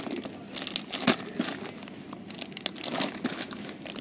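Clear plastic packaging bags crinkling as they are handled and shifted about, in irregular crackles with a sharper one about a second in.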